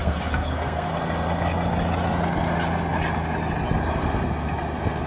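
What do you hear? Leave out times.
Heavy diesel engines of earthmoving machinery running steadily, their pitch shifting slightly now and then.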